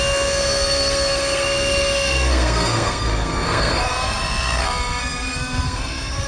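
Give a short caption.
Radio-controlled model helicopter hovering, a steady high whine from its motor and rotor blades.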